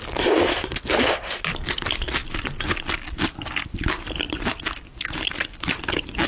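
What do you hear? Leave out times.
Close-miked chewing and crunching of crispy battered fried pork (tangsuyuk), a run of irregular crunchy bites.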